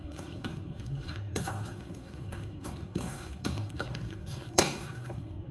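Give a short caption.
A fork stirring shredded chicken and cabbage through thick mayonnaise-ketchup cream in a stainless steel bowl.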